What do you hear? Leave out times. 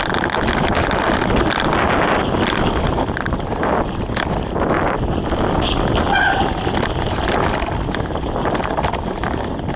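Mountain bike riding fast down a dirt singletrack: tyre noise on the dirt with many quick knocks and rattles from the bike over bumps, under heavy wind buffeting on the camera microphone.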